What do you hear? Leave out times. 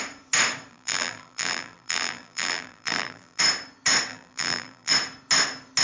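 Hammer blows driving an axle bearing into place on a Bolens 1050 garden tractor's rear axle housing.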